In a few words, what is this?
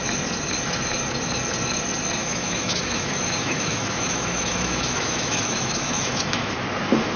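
knife sharpening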